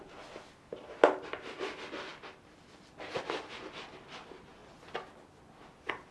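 White FILA canvas sneakers being put on: soles shuffling and tapping on the floor, canvas and laces rubbing, with a sharp tap about one and a half seconds in. A finger works the heel of one shoe near the end.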